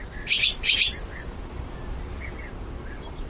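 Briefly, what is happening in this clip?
Barn swallow calling.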